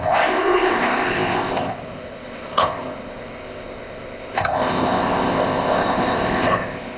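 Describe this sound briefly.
Powered sheet metal guillotine running with a steady motor hum. It goes through repeated shearing strokes.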